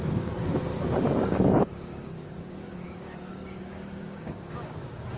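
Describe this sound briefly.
Jeep engine running steadily as it drives, heard from its open back with wind on the microphone.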